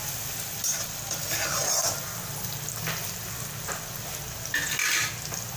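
Sliced onions and carrots frying in a metal kadhai, sizzling as a spatula stirs them, its scrapes on the pan's metal heard about a half and one and a half seconds in. About four and a half seconds in comes a sharp metal scrape or clank, the loudest sound.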